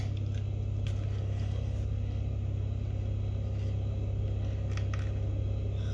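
A bite into a yogurt-coated cereal bar, a single sharp click just after the start, then quiet chewing with two faint clicks about five seconds in, over a steady low hum.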